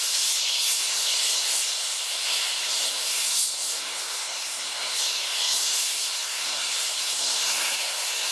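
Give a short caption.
15-inch-gauge miniature steam locomotive hissing loudly as steam blows from its open cylinder drain cocks while it moves along the platform.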